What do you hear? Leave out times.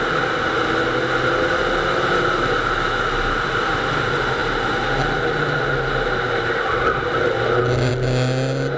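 Nissan Almera GTI's 2.0-litre four-cylinder engine running hard, rising in pitch as it accelerates, dropping back at gear changes and climbing again, with steady road and tyre noise heard from inside the car.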